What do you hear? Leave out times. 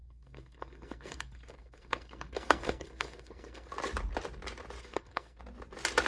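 Penguin-shaped 2x2 plastic puzzle cube being turned quickly by hand in a speedsolve: a stream of irregular plastic clicks and clacks as its layers turn and snap into place.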